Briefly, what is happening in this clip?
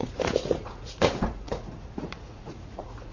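Six-week-old Tibetan terrier puppies scuffling and playing around a fabric pet carrier: irregular scratchy clicks and knocks of paws and bodies on the floor and carrier.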